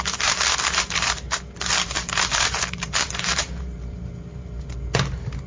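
Brand-new MoYu Guanlong 3x3 speed cube being turned for the first time out of the box: rapid clicking and clacking of its plastic layers for about four seconds, then a pause with a single click near the end.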